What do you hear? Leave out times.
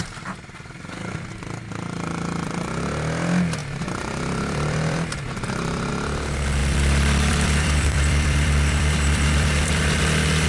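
Stock four-stroke 125 cc single-cylinder engine and unmodified exhaust of a Blata 125 BXM supermoto, heard onboard at low speed and mostly low revs in a run of short cuts.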